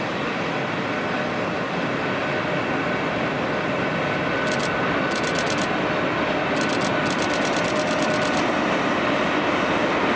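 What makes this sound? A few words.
train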